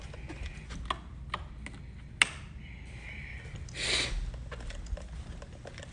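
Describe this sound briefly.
Handling noise from a hand-held phone as a person walks over carpet: scattered small clicks and rubbing over a low rumble.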